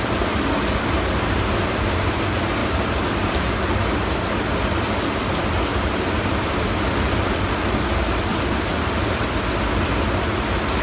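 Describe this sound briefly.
A steady, even hiss like rain or running water, with a few faint clicks.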